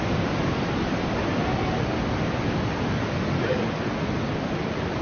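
Steady rush of ocean surf breaking on the beach, an even wash of noise with no distinct strikes.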